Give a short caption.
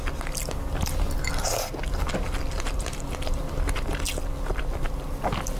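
Close-miked mouth sounds of a person chewing wontons in chili-oil sauce: wet chewing with many small clicks and smacks, and a few brief louder wet sounds spread through.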